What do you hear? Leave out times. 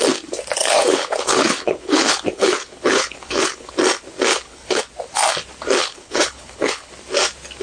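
Close-miked eating: soft chewing and mouth clicks.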